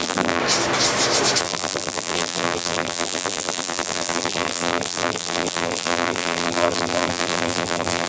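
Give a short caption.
Fingertips rubbing dried masking fluid off watercolour paper, a dry scratchy hiss in quick, repeated strokes.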